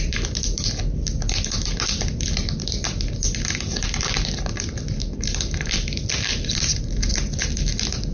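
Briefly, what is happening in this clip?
Foil wrapper of a Japanese Pokémon booster pack crinkling and tearing in many small, irregular crackles as it is carefully pulled open by hand.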